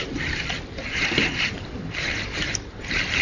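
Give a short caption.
Spinning reel being cranked, its gears whirring in spells with light ticking, while a hooked fish is reeled in toward the boat.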